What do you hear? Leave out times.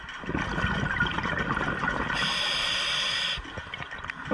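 Scuba diver's regulator underwater.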